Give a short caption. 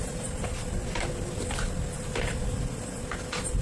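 A few faint, short clicks and taps of dry clay and chalk pieces being handled and touched together, over a low, steady hum.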